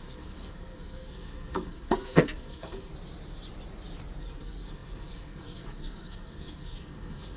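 Small birds chirping in the background, with a few sharp knocks about one and a half to two seconds in.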